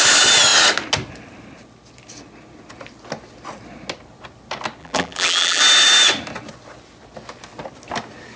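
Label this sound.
cordless drill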